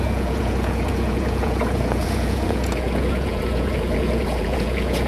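Sailing ship's inboard engine running steadily, a low drone, as the boat motors under furled sails, with wind and water noise on deck.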